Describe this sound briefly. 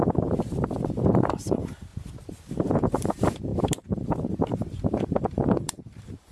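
Hands handling and pressing down the plastic air filter housing lid of a BMW E46 M43 engine, scraping and rattling plastic with a few sharp clicks.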